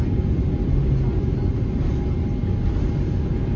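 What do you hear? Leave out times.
Airliner cabin noise by a window seat: a steady, loud, low rumble of jet engines and air while the plane is on the ground.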